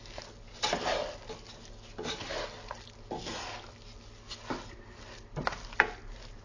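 Two wooden spoons stirring and turning a thick bread-crumb and vegetable stuffing in a nonstick frying pan, in irregular scraping strokes with a few sharper knocks of spoon on pan in the second half.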